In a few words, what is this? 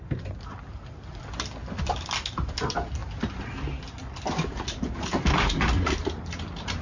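cordless drill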